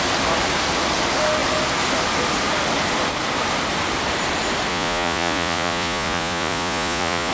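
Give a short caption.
Steady, even roar of busy city street traffic, with no single vehicle standing out.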